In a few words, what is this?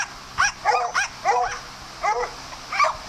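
dog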